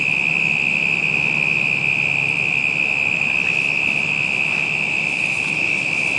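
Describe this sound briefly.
Crickets calling in one steady, unbroken high-pitched trill.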